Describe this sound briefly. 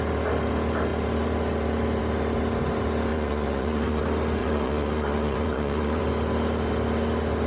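Excavator's diesel engine idling steadily, a constant even hum with no change in speed.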